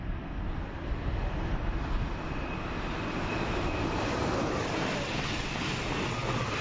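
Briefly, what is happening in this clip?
Electric multiple-unit regional train passing close along a platform: rushing of wheels on rail and air.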